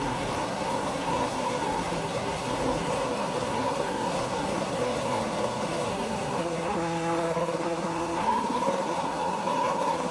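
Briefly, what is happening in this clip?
The horizontal spindle of a CNC machining center is cutting metal: a steady machining whine and hum made of several held tones.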